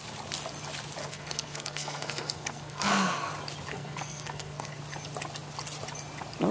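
Dog lapping water from a stainless steel bucket, a run of quick, irregular wet laps, with a brief louder rush of noise about two and a half seconds in.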